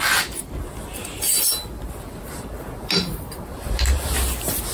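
A few light clicks and clinks of a knife blade and small parts being handled and set down on a steel workbench, with a short rustle; the sharpest click comes about three seconds in.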